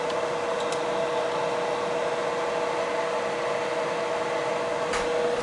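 Steady machine hum with a constant mid-pitched tone running through it, and two faint clicks near the end.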